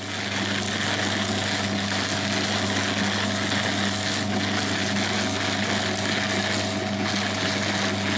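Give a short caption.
Motorised drum carder running with a steady electric hum, its large wool-covered drum spinning fast as a batt builds up.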